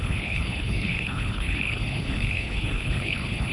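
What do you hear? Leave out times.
Frogs calling after rain.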